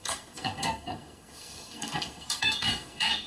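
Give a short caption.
Electrical wires being handled in a metal junction box.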